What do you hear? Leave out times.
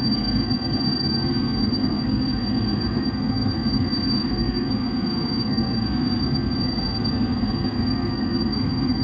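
Furnace draft inducer blower running steadily, with a multimeter's high continuity tone held steady on top: the tone shows that the inducer's vacuum is still holding the pressure switch closed.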